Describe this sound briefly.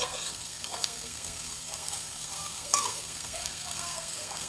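Vegetables and bean sprouts sizzling in a hot wok while a slotted metal spatula stirs and tosses them.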